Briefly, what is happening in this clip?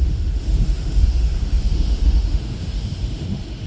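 Jin Air Boeing 737-800's twin jet engines at takeoff thrust as it rolls, rotates and climbs away, heard as a rumble with a steady hum and hiss.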